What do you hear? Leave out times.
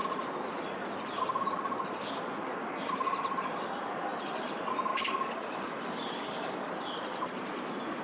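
Birds calling.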